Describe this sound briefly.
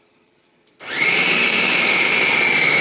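Electric food processor shredding Brussels sprouts pushed down its feed chute.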